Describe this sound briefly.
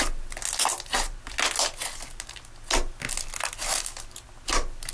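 Thick slime squeezed, pressed and stretched by hand, giving a run of short crackles and squishes in irregular clusters.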